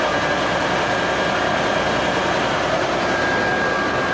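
Fire engines running as they drive slowly past on a street: a steady engine and road noise with a thin steady high tone over it.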